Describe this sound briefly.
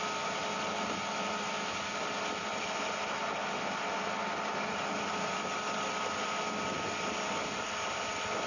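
Motorboat engine running steadily at towing speed, a constant whine over an even rush of wake water.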